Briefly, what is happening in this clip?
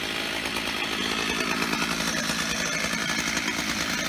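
Stihl 880 two-stroke chainsaw running at full throttle under load, ripping along an oak log in a chainsaw mill.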